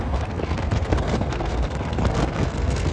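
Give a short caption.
Wind buffeting a microphone held out of a moving vehicle's window, a steady heavy rush with road and engine noise underneath.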